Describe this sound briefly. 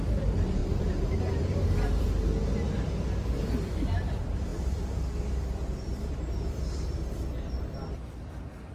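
Inside a moving city bus.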